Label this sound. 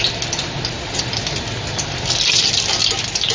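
frying oil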